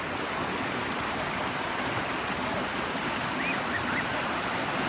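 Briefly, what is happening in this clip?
River rapids: water rushing and churning white through a narrow chute between large rocks.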